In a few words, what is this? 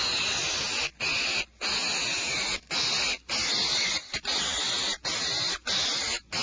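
barn owl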